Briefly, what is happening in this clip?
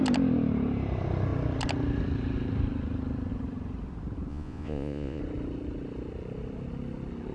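Vespa GTS 300 single-cylinder four-stroke scooter engine through a replica Akrapovic slip-on exhaust, riding past under throttle.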